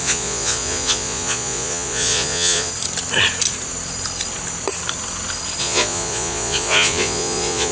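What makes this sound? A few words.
knife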